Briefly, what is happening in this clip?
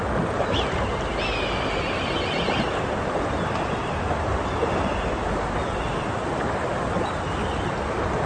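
Fast mountain river rushing over its bed in a steady, dense roar. A few short high bird calls sound above it.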